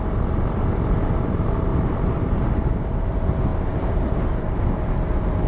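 Motorcycle underway on a multi-lane highway: steady wind and road rush, with a faint steady engine hum underneath.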